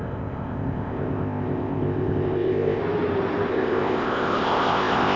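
Race car engines running hard on a dirt oval, growing steadily louder as the cars come closer, with a steady engine note standing out from about two seconds in.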